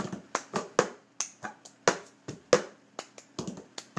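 Hand claps and a plastic cup being tapped and knocked down on a wooden tabletop, playing the cup-game rhythm as a quick, uneven pattern of sharp strokes.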